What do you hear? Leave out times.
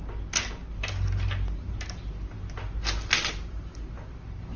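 Miniature ceramic pots and vases clicking and clinking against each other and the wooden tabletop as they are picked up and set down by hand: a handful of separate light taps.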